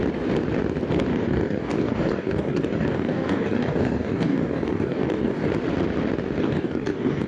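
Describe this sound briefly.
Aerial fireworks display: a dense, unbroken barrage of shell bursts and crackle, many bangs overlapping with no pause between them.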